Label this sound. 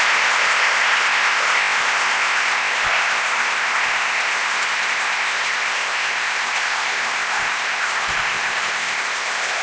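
applause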